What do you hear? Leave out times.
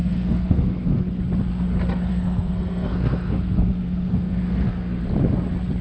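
Fishing boat's engine running with a steady low hum, with wind buffeting the microphone.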